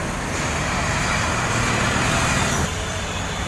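Road traffic noise under a steady low rumble, with a vehicle passing by: its rushing sound swells and then drops away about three seconds in.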